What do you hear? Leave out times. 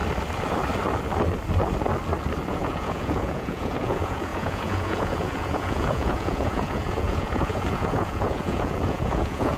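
Wind buffeting the microphone with steady road and traffic noise, from riding a small two-wheeler along a city street.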